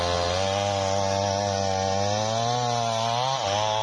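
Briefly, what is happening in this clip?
Small two-stroke chainsaw running under load while it cuts through a large sengon log, its engine pitch rising and dipping as the chain bites into the wood.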